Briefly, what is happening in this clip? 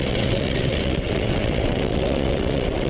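Go-kart engine running steadily as the kart laps a track, heard from a helmet-mounted camera as a loud, constant rush of low noise.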